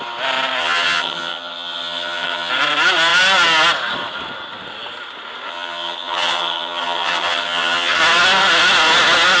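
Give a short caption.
On-board sound of an enduro dirt bike's engine under hard riding, its pitch rising and falling over and over as the throttle opens and closes and gears change.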